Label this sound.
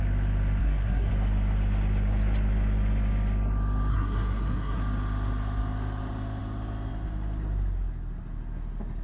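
utility vehicle engine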